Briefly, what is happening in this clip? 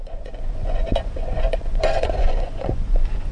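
Muffled underwater rushing and rumbling of water moving against a camera housing as a diver swims, with scattered sharp clicks and knocks.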